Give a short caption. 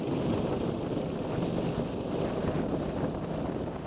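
Racing kart's engine running at speed under way, heard from a camera mounted on the kart, with wind noise on the microphone.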